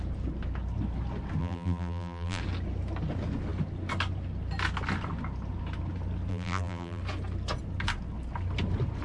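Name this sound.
boat engine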